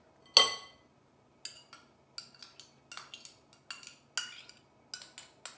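Kitchen utensils clinking against glass bowls: one loud, ringing clink about half a second in, then a run of lighter, irregular taps.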